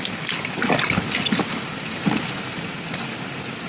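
Light splashes and rustles of a hand grabbing through shallow rice-paddy water and wet stubble: a cluster of short sharp ones in the first second and a half, then a few scattered ones.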